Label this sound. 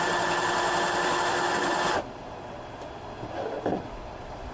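cordless drill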